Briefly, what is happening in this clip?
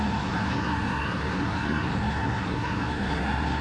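Outboard motor running steadily, driving an inflatable boat along. Its hum stays even.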